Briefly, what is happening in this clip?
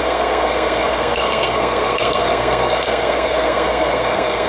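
Steady whir of a 3D printer's small cooling fans, with a faint steady tone.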